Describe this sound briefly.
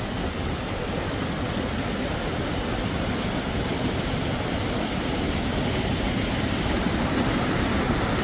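Mountain stream rushing over boulders.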